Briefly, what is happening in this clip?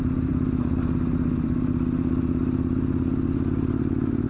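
Large twin-cylinder adventure motorcycle engine running under way on a dirt road, its note slowly rising as it pulls.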